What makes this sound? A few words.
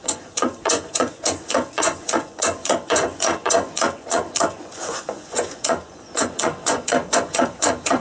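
metal tapping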